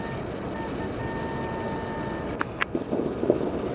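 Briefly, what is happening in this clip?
Distant fireworks show: a steady rumble of far-off bursts.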